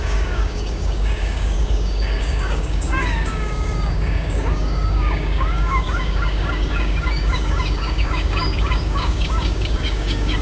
Chem. de la Roselière, Aix-les-Bains, France - Roselière dans le vent
L'image google ne correspond pas à la configuration des lieux à l'époque, rousserole effarvate, goelands, corneilles, grenouilles. le vent dans les roseaux.